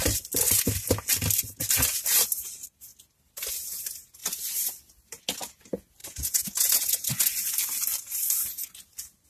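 Packaging from a subscription box being handled and unwrapped, rustling with small clicks in several stretches, with a short pause about two and a half seconds in.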